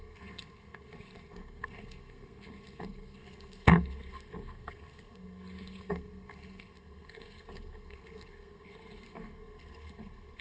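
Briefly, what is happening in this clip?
Kayak paddling on calm water: a steady rhythm of paddle strokes and drips.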